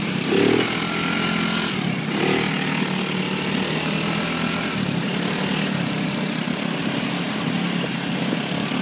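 Dune buggy's small engine running steadily while driving on a dirt road, under a continuous noisy rush, with a brief louder burst about half a second in.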